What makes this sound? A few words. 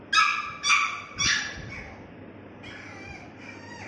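puppy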